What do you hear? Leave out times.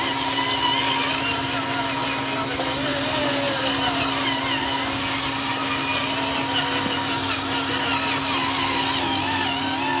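Electric drive motor and gearbox of a radio-controlled scale dump truck whining, the pitch rising and falling over and over with the throttle, over a steady hum.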